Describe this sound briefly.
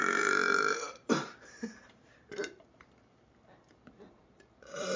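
A man burping over and over.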